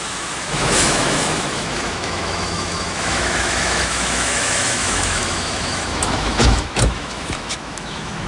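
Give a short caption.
Car park traffic ambience: a steady rumble of car engines and tyres.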